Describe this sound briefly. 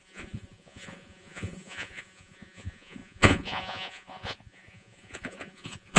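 Steel cab door and steps of a 1996 Chevrolet Kodiak C7500 truck as someone climbs out.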